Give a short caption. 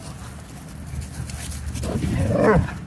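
Several puppies playing rough together, with dog vocal sounds in short bursts.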